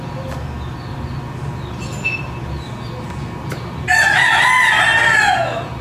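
A rooster crows once, about three and a half seconds in: a single long call of under two seconds that drops in pitch at the end, over a low steady background hum.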